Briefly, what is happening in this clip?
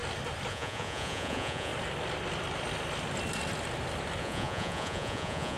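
Vintage John Deere tractor engine idling, a steady low rumble.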